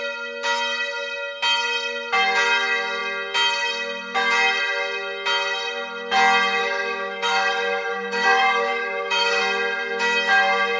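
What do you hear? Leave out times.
Bronze church bells cast in 1950 by Junker of Brilon start swinging and ringing one after another, recorded close up inside the bell tower.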